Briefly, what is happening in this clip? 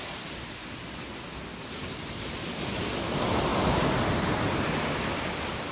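Ocean surf breaking on the shore, a steady wash of noise that eases off.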